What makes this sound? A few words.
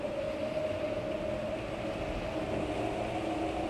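wind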